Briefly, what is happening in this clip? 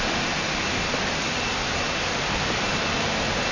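Steady rushing noise with a faint high whine held steady above it, and no distinct events.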